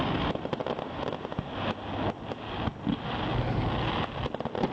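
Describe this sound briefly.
Aerial fireworks going off in a rapid, irregular string of bangs and crackles over a constant noisy rumble.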